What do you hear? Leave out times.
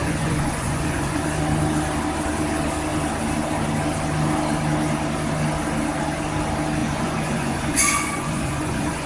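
A steady machine-like hum with several held tones runs through, like a fan or other electrical machine.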